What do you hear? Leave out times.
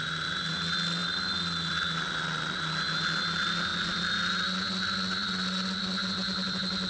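FPV quadcopter's electric motors and propellers whining steadily through the onboard camera.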